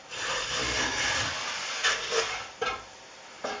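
Stanley Bedrock No. 605 hand plane pushed along the edge of a poplar board, its iron shaving the wood in one long scraping stroke of about a second and a half, followed by a couple of shorter scrapes and a click. On this rough, ripply edge the blade is only skipping over the high spots.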